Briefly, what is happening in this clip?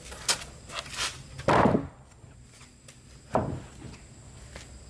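Irregular knocks and thuds of wood being handled and struck, about a dozen over the stretch.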